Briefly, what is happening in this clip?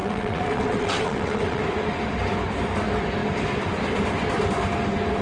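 Sotetsu 8000 series electric train's running sound heard from on board. A motor whine rises slightly in pitch over a steady rumble of wheels on track.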